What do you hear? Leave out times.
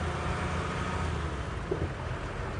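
Heavy diesel engines of a dump truck and a Komatsu D68E crawler dozer running, with scattered sharp knocks and clanks.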